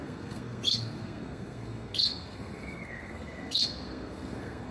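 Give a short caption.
Small bird chirping.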